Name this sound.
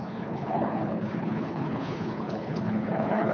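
machine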